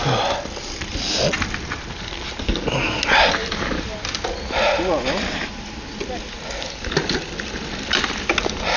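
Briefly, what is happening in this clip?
Mountain bike being ridden over a rough dirt track.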